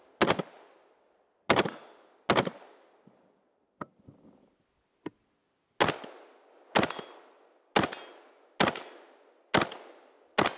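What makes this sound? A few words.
rifle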